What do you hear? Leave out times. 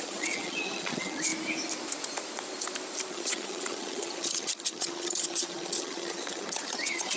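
Irregular sharp clicks and taps of bamboo poles and cord being handled while a bamboo shelter frame is lashed together by hand, in clusters with short gaps between. A steady hum and a few bird chirps sound behind it.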